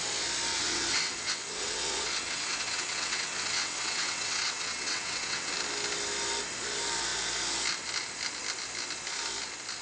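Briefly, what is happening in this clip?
Bench grinder running with a fine wire wheel, its wire bristles scratching against a steel knife blade to strip off light surface rust. The hissing scratch rises and falls as the blade is moved across the wheel, over a low motor hum.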